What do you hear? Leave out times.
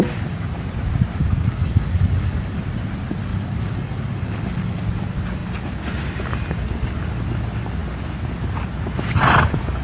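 A horse loping on hard, dry arena dirt.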